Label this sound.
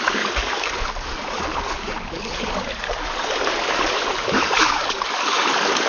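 water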